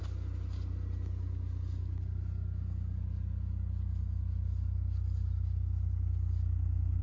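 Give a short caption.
Toyota Land Cruiser Colorado's 3.4-litre V6 petrol engine running, a steady low rumble that grows gradually louder through the first three-quarters.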